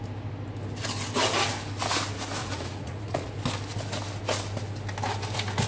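Brown sugar being shaken out of a cardboard carton onto flour and almond powder in a stainless steel tray: spells of granular hissing and rustling starting about half a second in, with a few light knocks, over a steady low hum.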